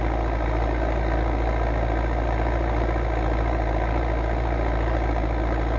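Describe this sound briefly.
MTZ-82 tractor's four-cylinder diesel engine running loud and steady at constant revs, heard close to the hood and exhaust stack. The title asks whether the muffler is torn.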